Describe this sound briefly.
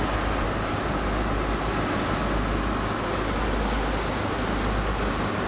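Sport-fishing boat underway: a steady engine drone mixed with the rush of water from the wake.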